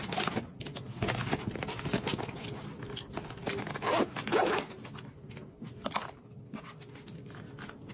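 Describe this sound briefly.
Small plastic bottles, caps and containers being handled and packed into a zippered toiletry bag: irregular clicks, taps and scrapes, with a faint steady low hum underneath.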